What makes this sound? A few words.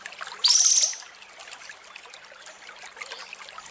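bulbul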